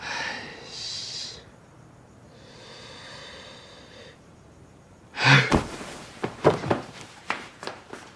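A young man breathing out hard twice, then a longer, quieter sigh. About five and a half seconds in comes a sudden loud knock, followed by a scatter of sharp clicks and knocks.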